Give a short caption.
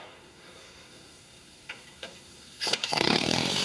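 Pneumatic air hammer driving rivets through new brake lining, in several bursts that rise in pitch as the tool comes up to speed.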